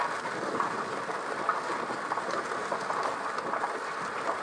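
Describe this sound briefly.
A car driving in the rain: a steady rush of tyres on a wet road mixed with rain on the car, even in level throughout.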